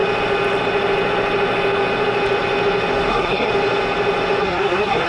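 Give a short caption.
Metal lathe running steadily under power feed, a steady hum with several even tones, as the tool takes a very light finishing pass along the shaft.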